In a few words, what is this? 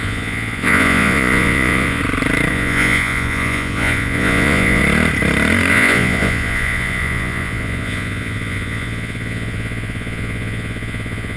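dirt bike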